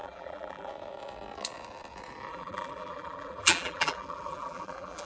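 A thin stream of coolant running from an opened radiator drain valve and splashing steadily into a small bucket, draining slowly. Two sharp clicks come a little past halfway.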